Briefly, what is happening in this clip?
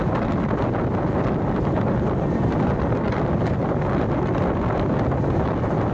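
Steady wind noise rumbling on the microphone, with no clear engine note or other distinct event.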